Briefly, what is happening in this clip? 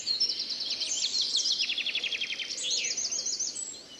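Songbirds singing in a forest.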